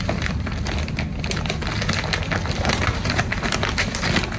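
Stiff, crisp sego gele headtie fabric crackling and rustling as hands gather and press it into pleats: a continuous run of quick, sharp crinkles.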